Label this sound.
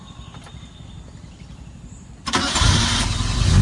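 car engine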